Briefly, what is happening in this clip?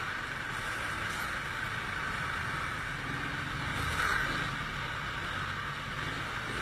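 Steady traffic noise heard from a moving Yamaha NMAX 155 scooter: its engine, the road and the nearby trucks and cars blended together.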